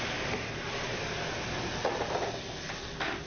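Thick filet steak sizzling in a hot pan, a steady hiss with two brief knocks in the second half.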